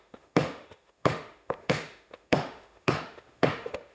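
Spalding outdoor basketball, freshly inflated to 7 psi, bouncing on concrete: about seven bounces a little over half a second apart, each a sharp hit that rings briefly and dies away.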